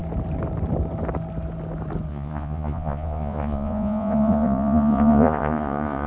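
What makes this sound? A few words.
outboard motor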